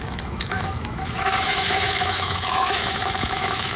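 A coil of pork sausage sizzling as it goes into hot coconut oil in a cast-iron Dutch oven, browning. The sizzle starts about one and a half seconds in and then holds steady.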